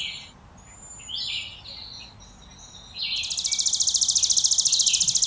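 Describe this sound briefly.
Small songbirds at a seed feeder chirping with short, scattered high calls.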